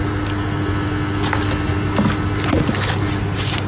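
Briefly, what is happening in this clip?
Hands handling a plastic-wrapped parcel.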